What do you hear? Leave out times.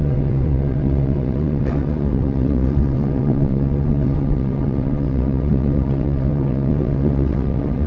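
Inside a Korail Line 1 resistor-controlled electric train car while it is running: a steady low hum from the train with rumbling wheel-and-rail noise and a few faint clicks from the track.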